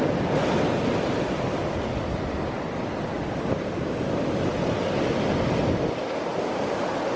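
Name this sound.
sea waves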